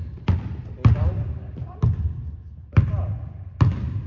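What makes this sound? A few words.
basketball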